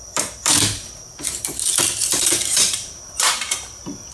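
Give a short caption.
Homemade lever-action kindling splitter in use.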